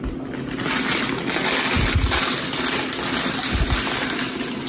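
Plastic inner bag of brownie mix crinkling as it is handled and pulled open by hand, with two dull low thumps about two seconds in and near four seconds.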